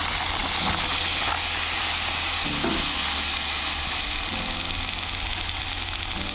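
Beef hot links sizzling on the ribbed plate of a hot Ninja indoor electric grill: a steady, loud sizzle over a low hum.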